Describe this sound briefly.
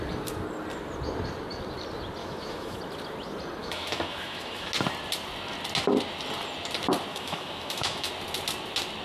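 A metal spoon clinking and scraping against a stainless steel bowl as ground walnuts and squeezed grated pulp are mixed.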